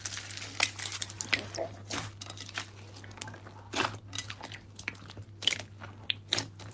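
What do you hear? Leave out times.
Blue slime full of foam beads being squeezed and kneaded by hand, with dense, irregular crackling and popping and sharp clicks as the air pockets and beads burst.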